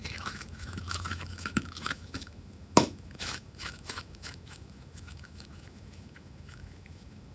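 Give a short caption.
Hands squeezing and handling glossy slime and its plastic containers: scattered sharp clicks and snaps, with two stretches of dense, sticky crackling.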